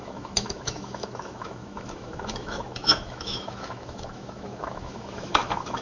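Metal tongs clinking and tapping against a ceramic bowl and a steel hot pot as ramen noodles are tipped into the shabu-shabu broth, with one sharp ringing clink about two and a half seconds in.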